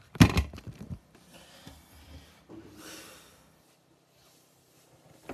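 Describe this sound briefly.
A phone being handled and knocked against a turned wooden post as it is propped up.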